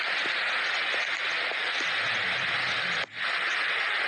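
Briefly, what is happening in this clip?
Floodwater rushing and cascading down stone steps: a loud, steady rush of water.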